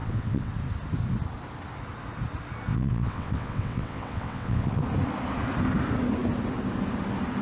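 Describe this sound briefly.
Outdoor background noise.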